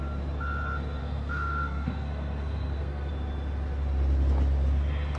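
Mining haul truck's reversing alarm beeping about once a second, stopping about one and a half seconds in, over the steady low rumble of its engine, which swells briefly a little past halfway.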